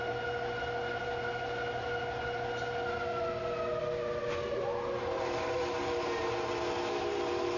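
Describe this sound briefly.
Hydroelectric generating units whining and humming with several steady tones.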